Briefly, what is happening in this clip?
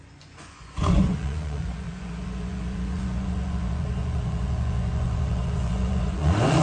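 Audi RS3 8Y's turbocharged five-cylinder engine, breathing through an AWE SwitchPath cat-back exhaust with its valves closed.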